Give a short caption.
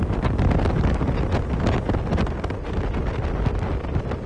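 Loud, steady wind rush buffeting the microphone on a Kymco Downtown 350i scooter held at its top speed of about 137 km/h, with the engine running flat out underneath.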